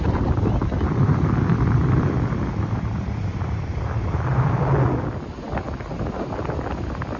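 Wind buffeting the microphone as a low rumble over the wash of small waves breaking on the shore. The wind eases a little over halfway through.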